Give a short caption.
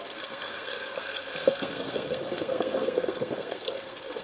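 Scuba regulator breathing heard underwater.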